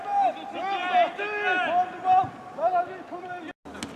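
Several voices shouting and calling out at once across a football pitch, loud and overlapping. The sound cuts out for a moment near the end.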